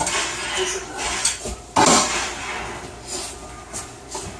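Kitchenware clattering on a counter: one sharp clank about two seconds in, with a few lighter knocks and handling noises around it.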